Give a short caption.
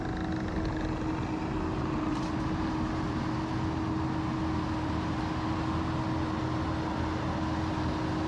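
Kubota SVL95 compact track loader's diesel engine running steadily under load, with a steady hum throughout.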